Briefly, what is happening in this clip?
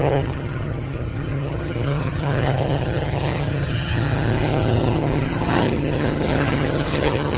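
Warbird radial engines and propellers in low display passes, the pitch falling as each aircraft goes by. First comes the Grumman Avenger's Wright R-2600 Cyclone radial.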